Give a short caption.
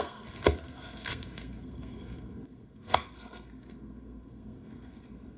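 Kitchen knife cutting and dicing an onion on a cutting board.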